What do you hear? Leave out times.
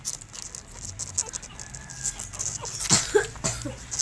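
Two-week-old puppies suckling at their mother dog's teats: a constant soft wet smacking and clicking, with a few faint squeaks.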